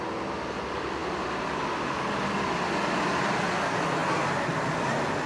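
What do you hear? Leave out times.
A car passing by on the street.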